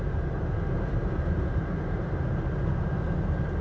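Inside a city bus under way: steady engine rumble and road noise heard from the driver's seat, with a faint steady high whine above it.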